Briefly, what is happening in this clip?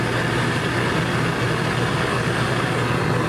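Gas burner of a glass bead-making furnace running steadily.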